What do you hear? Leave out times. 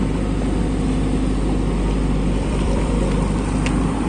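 JCB 3DX backhoe loader's diesel engine running steadily while the backhoe arm digs and dumps soil, with a few sharp knocks scattered through.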